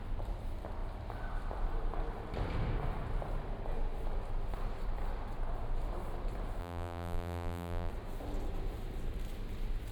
Maribor, station hall
Maribor, Slovenia, main station hall ambience and short walk out, binaural.
16 November 2011, ~16:00